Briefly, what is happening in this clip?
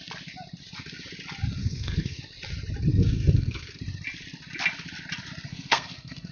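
Outdoor ambience of someone walking on dry ground and grass: irregular footstep crunches and crackles over a steady low hum.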